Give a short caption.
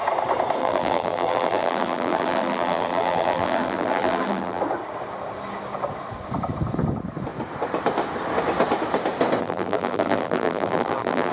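Electric commuter train passing close by on a curved track, wheels clattering over the rails.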